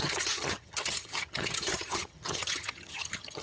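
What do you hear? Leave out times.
Hands squeezing and stretching a white, foamy slime, giving a rapid, irregular run of small clicks and pops.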